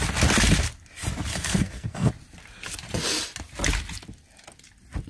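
Sandals and their packaging rustling and knocking as they are handled and pulled from a cardboard box, in irregular bursts that thin out toward the end.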